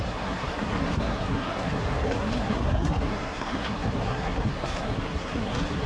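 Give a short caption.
Wind buffeting the microphone in irregular gusts, over the rush of flowing floodwater.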